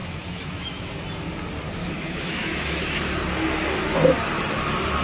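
A motor vehicle passes on the street close by. Its engine hum and tyre noise swell about halfway through, with a single short knock a little later.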